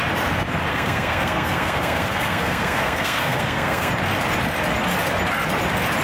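Several antique flywheel stationary gas engines running together, a dense, steady mechanical clatter.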